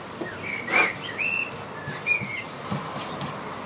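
A handful of short bird chirps, with a soft knock about a second in.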